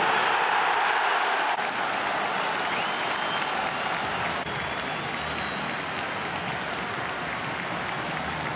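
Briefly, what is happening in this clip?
Football stadium crowd cheering and applauding a home goal.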